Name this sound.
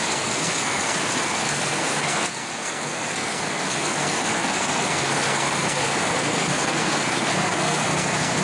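rain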